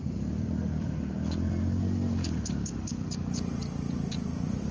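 A motor vehicle engine running steadily, a low drone through the whole stretch. About two and a half seconds in comes a quick run of about eight sharp, high clicks.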